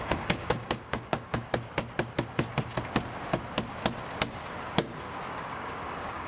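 Fist knocking rapidly and without pause on a room door, about five knocks a second for some four and a half seconds, then a single last knock about four and a half seconds in.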